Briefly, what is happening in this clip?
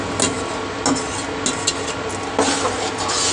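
A steel ladle scrapes and clinks against a steel bowl and a kadhai as spinach purée is scraped out and stirred into the masala.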